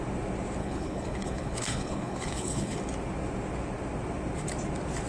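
A small plastic toy dump truck being handled and turned over in the hands: faint plastic rubbing and ticks, with one sharp click about one and a half seconds in, over a steady background hiss.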